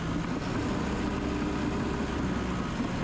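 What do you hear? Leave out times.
Cat D3 bulldozer's diesel engine running steadily under load, heard from the cab.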